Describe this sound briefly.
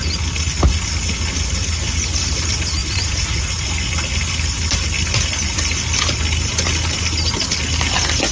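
Occasional knocks and scrapes of river stones being set into loose red soil by hand.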